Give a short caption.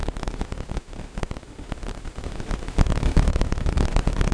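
Loud arena crowd noise, cheering and shouting blurred into a dense, distorted wash with no clear voices.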